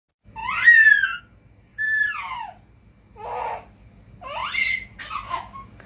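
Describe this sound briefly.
A toddler laughing and giving high-pitched, gliding squeals in about six short bursts with pauses between them.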